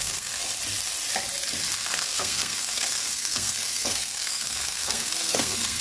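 Sliced onions, garlic and crushed ginger sizzling in hot oil in a frying pan, a steady hiss, while a wooden spatula stirs them, scraping the pan in a few short strokes.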